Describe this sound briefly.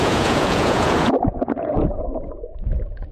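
Loud, steady rush of a waterfall.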